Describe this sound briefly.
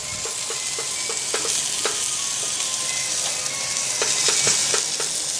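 Beef short ribs sizzling on a gas grill: a steady hiss with frequent crackles and pops of fat.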